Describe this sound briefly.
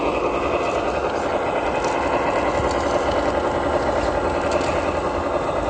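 Electric RC scale rock crawler's motor and gearbox whining as it crawls, the pitch wavering and swelling with the throttle, with tyres scraping and clicking over rock.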